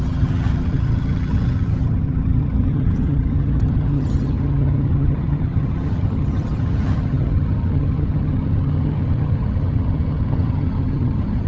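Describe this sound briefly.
BMW R 1250 GS Adventure's boxer-twin engine running steadily while riding.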